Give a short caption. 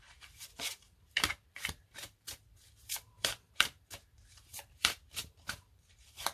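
A deck of tarot cards being shuffled in the hands.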